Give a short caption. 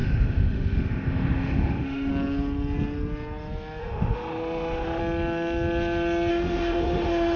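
Radio-controlled model airplane's motor and propeller droning overhead, its pitch rising and falling as the plane changes throttle and passes.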